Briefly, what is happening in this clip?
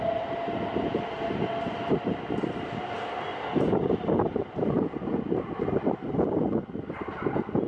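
JR West 227 series electric train accelerating away from a station.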